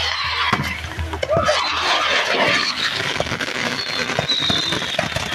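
Pyrotechnic bull (torito) fireworks burning: dense crackling and popping with sharp bangs throughout, and a high whistle from about three and a half seconds in.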